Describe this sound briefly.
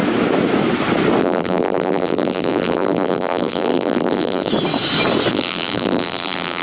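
SNCF AGC bi-mode railcar (B 81500 series) passing close by, its wheels knocking rapidly over rail joints.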